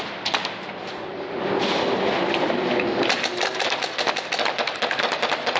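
Airsoft gunfire: scattered sharp clacks at first, then a fast run of about nine a second from a little under three and a half seconds in.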